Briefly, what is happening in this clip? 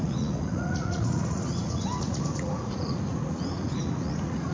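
Wild birds chirping and calling again and again, with several rapid high-pitched trills, over a steady low background hum.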